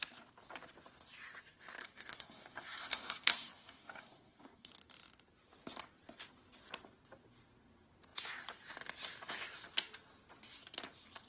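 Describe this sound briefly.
A model kit's cardboard box and its paper instruction booklet being handled: pages turned one after another, giving irregular papery rustles and swishes, with a few sharp light knocks.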